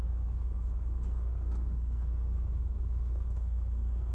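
Piper Cherokee Six's piston engine idling on the ground, a steady low drone heard inside the cabin, with a couple of faint clicks about a second in.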